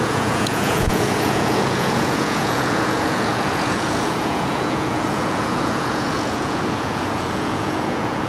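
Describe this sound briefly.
Steady road traffic noise, passing vehicles' engines swelling and fading in a continuous hum.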